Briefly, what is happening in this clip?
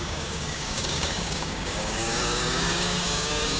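Several racing kart engines running around a circuit, their pitch repeatedly rising and falling as the karts accelerate and slow for corners.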